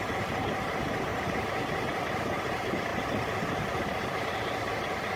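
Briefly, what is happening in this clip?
Carrier Transicold trailer refrigeration unit running steadily through its pretrip self-test, in the warm-up stage.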